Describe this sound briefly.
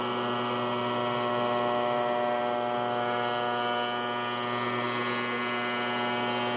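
Shop Fox molding machine running steadily as a curved molding blank is fed through its cutter, a loud, constant whine with a hiss of cutting over it.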